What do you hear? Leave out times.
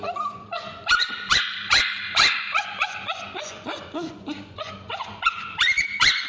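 Male Bichon Frise screaming and yelping in rapid, high-pitched cries, in distress as ointment is applied to its scabies-affected tail.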